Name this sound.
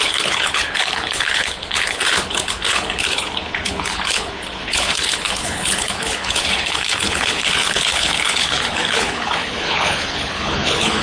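engine parts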